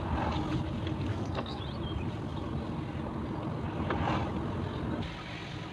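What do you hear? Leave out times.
Steady low rumble of a car's engine and tyres heard from inside the cabin while driving.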